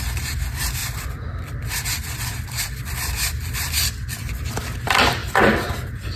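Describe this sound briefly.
1987 Donruss baseball cards, thin cardboard, rubbing and sliding against one another as a stack is shuffled through by hand.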